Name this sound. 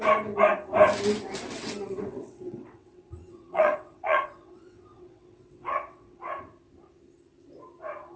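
dog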